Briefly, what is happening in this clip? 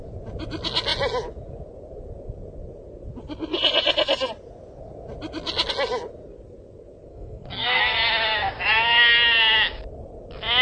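Long-tailed goral calling.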